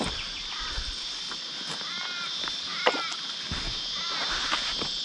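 Steady high-pitched drone of an insect chorus, with a bird giving short arched calls four or five times.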